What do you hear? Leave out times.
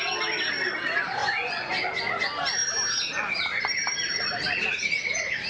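Many caged white-rumped shamas (murai batu) singing against each other in contest, a dense, unbroken mix of overlapping loud whistles, rapid chirps and trills.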